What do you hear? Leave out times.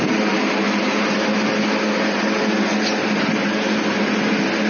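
A steady mechanical hum: one constant low tone with a whirring noise over it, unchanging throughout.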